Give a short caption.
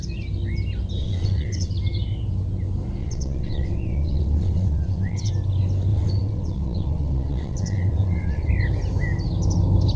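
Distant formation of military helicopters, UH-60 Black Hawks, their low rotor drone pulsing steadily and getting louder as they approach. Small birds chirp throughout.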